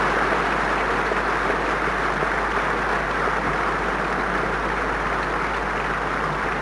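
Large audience in a big auditorium applauding steadily, a dense continuous clatter of thousands of hands, over a low steady hum.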